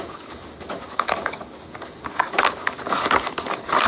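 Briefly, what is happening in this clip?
School supplies and plastic packaging being handled and packed by hand: irregular crinkling, rustling and small clicks and knocks.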